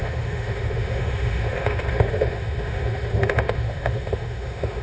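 Wind buffeting the camera microphone on a tandem paraglider in flight, a steady low rumble. A few faint clicks come about three and a half seconds in.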